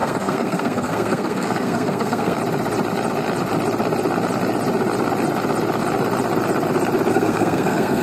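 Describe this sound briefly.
Mil Mi-8-family transport helicopter coming in to land low overhead.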